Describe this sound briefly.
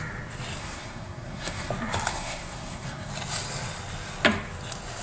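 Wire whisk stirring crumbly biscuit-powder mixture in a ceramic bowl: faint, irregular scraping and rustling.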